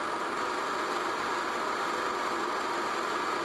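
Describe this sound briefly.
Film projector running with a steady mechanical whir.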